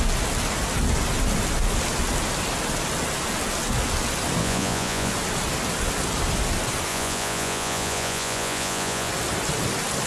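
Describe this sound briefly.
Steady rushing noise of a brown floodwater torrent and rain.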